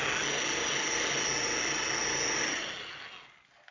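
An electric orbital polisher runs steadily with a high whine, its foam pad working scratch-removal compound into car paint. It winds down and stops a little after three seconds in.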